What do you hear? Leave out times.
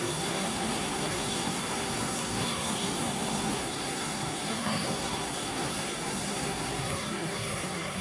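Homemade bandsaw sawmill cutting through a spruce log: its petrol engine runs steadily under load while the band blade saws through the wood with a steady, even rasp.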